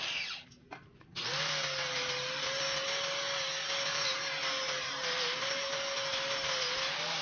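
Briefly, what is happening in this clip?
Angle grinder working stainless-steel railing tubing.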